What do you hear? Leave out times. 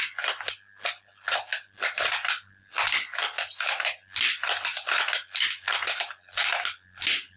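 Wooden bolt-action rubber band gun being worked over and over.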